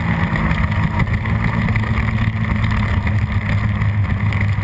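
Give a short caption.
Suzuki SV650's 90-degree V-twin engine running hard under race load, its revs climbing and falling repeatedly as the bike accelerates and slows through the corners.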